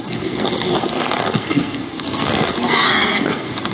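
Grappling on a foam mat during a choke defence: bodies and rashguards rubbing and scuffing as the two men shift and struggle, with strained breathing. The scuffing is heaviest about two and a half to three and a half seconds in.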